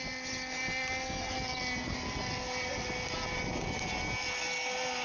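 85 cc petrol engine of a 2.5 m SU-26 model aircraft running steadily at low speed, with wind buffeting the microphone.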